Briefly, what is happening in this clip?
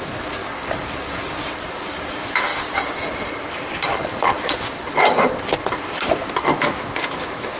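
Irregular metal clicks and short scrapes of a magnet-tipped screwdriver and the reverse gear knocking against the inside of an outboard gearcase as the gear is worked out of the housing.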